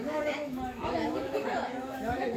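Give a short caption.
Several people talking at once, voices overlapping in continuous chatter.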